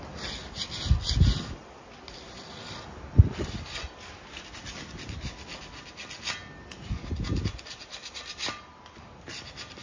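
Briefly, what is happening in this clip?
A hand-held abrasive rubbed back and forth over the rusty steel blade of an old hand-operated metal shear, a dry scraping in short repeated strokes. A few dull low thumps come through as the pieces are handled.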